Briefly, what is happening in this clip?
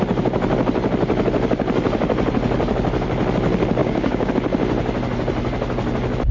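Multirotor drone buzzing steadily in flight, with a rapid fluttering rotor chop and a thin high motor whine.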